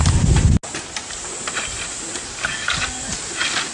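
A low rumble, cut off suddenly about a second in. Then scattered light knocks and taps from work on wooden and bamboo fence posts, with faint voices.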